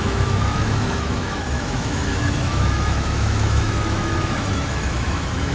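Buses and road traffic at a transport interchange: a steady low engine rumble under a continuous urban din, with faint short tones sounding on and off above it.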